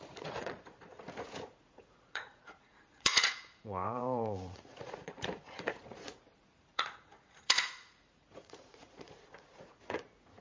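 Small toys knocking and clattering against each other and the cardboard tissue box as they are handled, with two sharp knocks about three and seven seconds in. A brief wavering hum comes about four seconds in.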